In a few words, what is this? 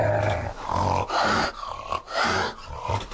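animal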